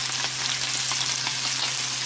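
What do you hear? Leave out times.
Whole mackerel (galunggong) sizzling in hot oil in a stainless steel pot, a steady hiss full of fine crackles.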